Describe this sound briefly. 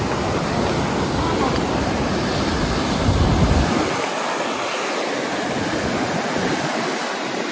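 Whitewater rushing down a concrete slalom channel, a continuous noise of rapids.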